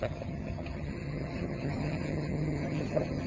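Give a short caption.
Ocean surf washing on a rocky shore, with wind buffeting the microphone.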